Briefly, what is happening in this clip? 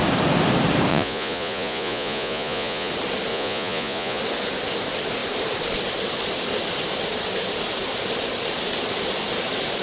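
Steady rush of a small river pouring over a weir into churning white water.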